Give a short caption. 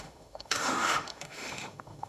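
Steel ladle scraping and clinking against an aluminium kadai as a simmering curry is stirred, with several louder clanks, over the low, steady bubbling of the boiling curry.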